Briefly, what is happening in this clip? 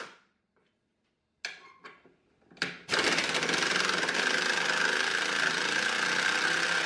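Pneumatic 3/8-inch air ratchet running in long bursts with a steady whine, driving lag screws into a wooden board, with a few short blips of the trigger between the runs.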